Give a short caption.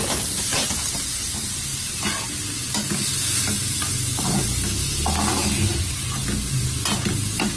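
Diced chicken sizzling in oil in a frying pan while a metal slotted spoon stirs it, scraping and tapping against the pan in sharp clicks.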